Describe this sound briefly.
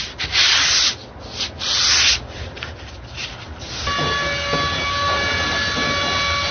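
Paint roller rubbing over the plywood hull in a few loud strokes.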